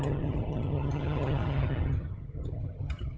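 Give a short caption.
Fingers and fingernails working a small cable connector on a laptop motherboard: scattered light clicks with rubbing and handling noise.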